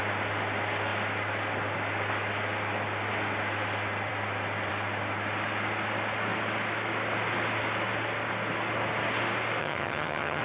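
Motorboat running at cruising speed: a steady low engine drone under an even rush of wind and water.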